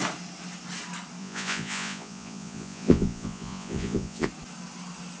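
Handling noises: a few light taps, then a heavy thump about three seconds in followed by several smaller knocks, over a steady low hum.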